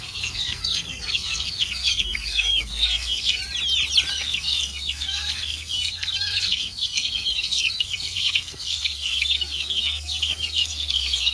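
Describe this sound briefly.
A brooder full of young chicks peeping nonstop, many short, downward-sliding peeps overlapping into a steady chorus.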